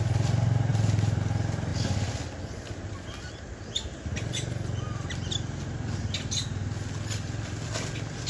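An engine running with a steady low hum that falls away about two and a half seconds in and comes back about two seconds later. Short high squeaks and ticks are scattered over it.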